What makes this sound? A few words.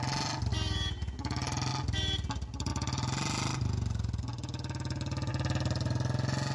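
motorcycle engine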